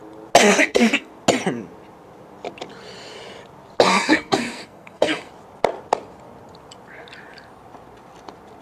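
A man coughing hard in short fits of two or three coughs, the coughing that follows a hit of smoke. A couple of sharp clicks come just after the last fit.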